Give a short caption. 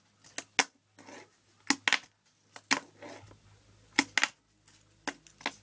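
Tech Deck fingerboard flicked and landed over and over on a tabletop.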